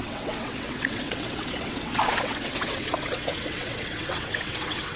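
Water trickling and splashing from the root-cutter nozzle of a sewer jetter hose onto wet, rocky ground, with a brief scrape of handling about two seconds in and a few small ticks.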